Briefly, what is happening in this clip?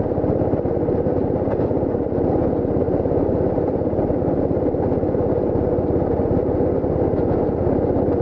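Small engine of a railroad speeder (track motorcar) running steadily at cruising speed, with its wheels rolling along the rails. The sound is loud and even, with no change in engine speed.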